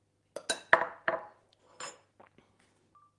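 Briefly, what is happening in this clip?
A metal spoon clinking and knocking against a bowl while whipped cream is spooned out.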